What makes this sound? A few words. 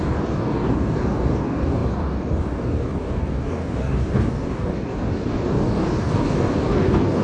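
wind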